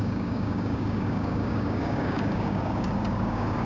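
BMW 520d's four-cylinder diesel engine idling, a steady low hum heard from inside the cabin.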